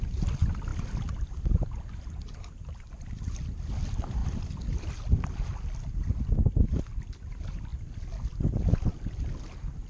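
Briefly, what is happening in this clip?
Wind buffeting the camera microphone as a constant uneven low rumble, with louder gusts now and then, over the water sounds of a kayak being paddled.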